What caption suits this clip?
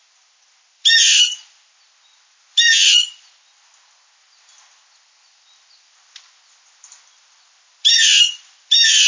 Blue Jay 2 - Grand Pre - Wolfville NS
Blue-Jay, nature